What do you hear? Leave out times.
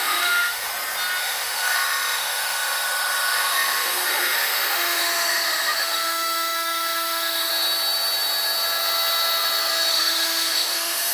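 Electric plunge router running continuously, its spiral bit cutting a groove into a wooden board. A steady motor whine over the hiss of the cut, the pitch shifting slightly at times as the bit takes load.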